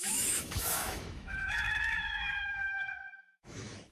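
A whoosh with a sharp hit about three-quarters of a second in, then a rooster crowing: one long held call that stops shortly before the end.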